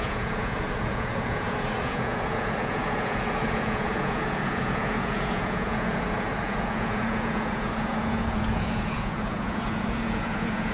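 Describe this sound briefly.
WAG-9HC electric locomotive standing with its pantograph raised, its onboard auxiliary machinery running.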